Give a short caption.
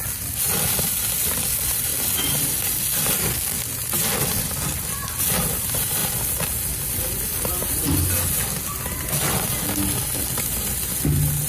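Whole mackerel scad and a burger patty sizzling on a charcoal grill.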